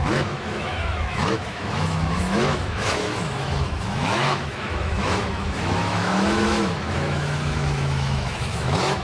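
Monster truck engine revving in repeated rising and falling surges as the truck drives across a dirt course, with a steady held note near the end, over a constant din of arena noise.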